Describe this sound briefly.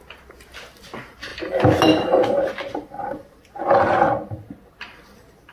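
Empty glass jars being handled and set down on a bench while honey is bottled from a bucket's tap: faint clicks.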